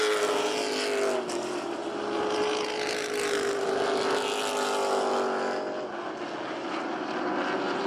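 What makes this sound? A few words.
race car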